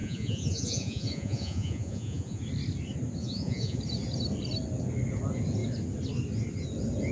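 Several small birds chirping and calling, many short scattered chirps, over a steady low outdoor background rumble.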